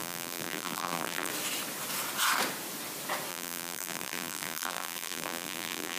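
Paper pages of a large bound book being turned by hand: several faint, short swishes and rustles.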